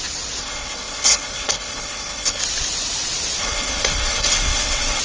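Hatchet blade chopping into a block of wood: three sharp cracks about two and a half seconds apart, with faint taps and creaks in between.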